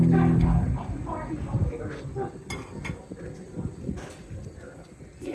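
Knife and fork clinking and scraping on a ceramic plate, in short scattered clicks, with voices talking nearby. A held chord from a live band dies away about a second in.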